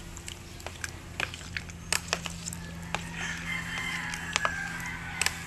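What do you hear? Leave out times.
A metal spoon stirring thick fruit salad in a plastic tub, making many small irregular clicks and knocks against the container. Chickens call in the background, and a faint steady hum runs underneath.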